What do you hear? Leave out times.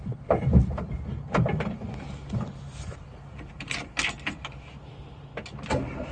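A few clicks and knocks.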